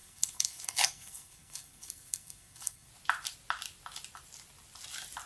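Crunchy slime packed with foam beads and flakes, pulled apart and squeezed by hand, giving off faint, scattered crackles and pops.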